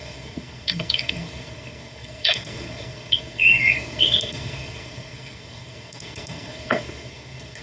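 Scattered quiet clicks of a computer mouse and keys, a dozen or so at uneven intervals, with two short high chirping sounds near the middle.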